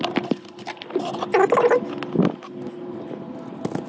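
Needle-nose pliers clicking and plastic crinkling as fragments are picked out of a torn plastic container packed with molding clay. A brief voice-like sound comes about one and a half seconds in.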